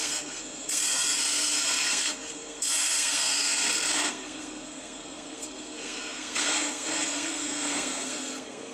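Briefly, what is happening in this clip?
Electric woodworking machine running with a steady hum.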